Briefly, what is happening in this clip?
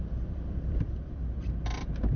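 Van driving slowly, heard from inside the cab: a low engine and road rumble with scattered rattles and clicks.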